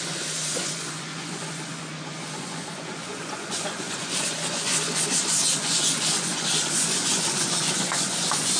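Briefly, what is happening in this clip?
Miniature steam locomotive letting off steam in a continuous hiss that rises and falls.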